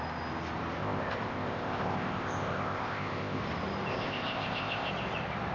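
Steady low rumble and hiss of outdoor background noise, like distant traffic, with a few brief high bird chirps and a short rapid bird trill from about three and a half seconds in.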